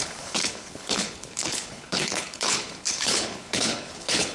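Footsteps on concrete steps and floor, even and sharp at about two steps a second.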